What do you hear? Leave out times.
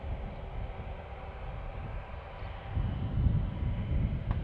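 Airliner jet engines running at taxi idle as an ANA jet passes, a steady whine over an uneven low rumble.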